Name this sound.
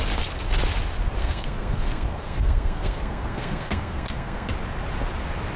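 digging stick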